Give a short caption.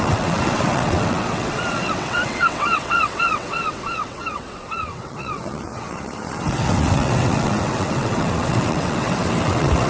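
Ocean surf breaking, rising in two long rushes of wave noise.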